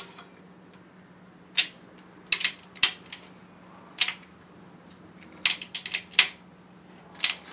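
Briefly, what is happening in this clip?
Metal hand tools and small engine parts clinking and clicking in irregular clusters during hands-on reassembly work on a VW 2.0L four-cylinder engine. A steady low hum runs underneath.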